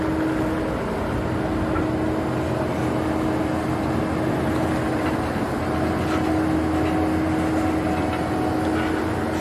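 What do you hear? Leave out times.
Kubota SVL97-2 compact track loader's diesel engine running steadily under load as the machine drives and moves a shipping container.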